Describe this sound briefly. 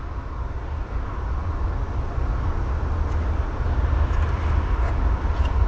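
Steady low background rumble.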